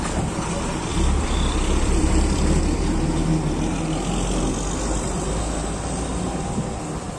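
Diesel engine of a state transport bus driving past close by. It is loudest from about one to three and a half seconds in, then fades as the bus pulls away.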